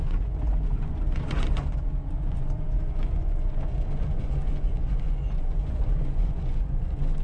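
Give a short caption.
A vehicle drives slowly over a rough, rutted dirt road: a steady low engine and drive rumble.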